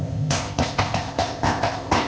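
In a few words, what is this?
car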